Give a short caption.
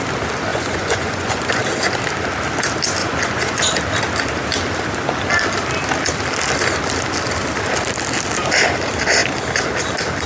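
Eating a shaobing flatbread sandwich filled with egg, sausage and pork tenderloin: chewing and biting, with irregular crisp clicks and crunches and a few louder bites spread through.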